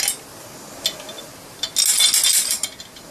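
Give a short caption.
Parts of a small metal saw vise being handled and fitted together, giving light metal clicks and clinks.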